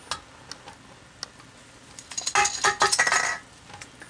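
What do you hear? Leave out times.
A small plastic Christmas ball ornament dropping and clattering.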